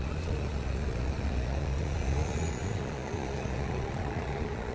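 Road traffic: a motor vehicle's low, steady engine hum over tyre and road noise, easing a little about halfway through.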